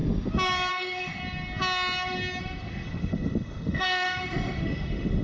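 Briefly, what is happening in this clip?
Air horn of an EMD diesel locomotive sounding three blasts.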